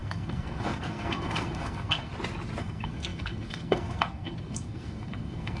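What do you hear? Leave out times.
Close-miked chewing of fried chicken: irregular wet mouth clicks and smacks scattered throughout.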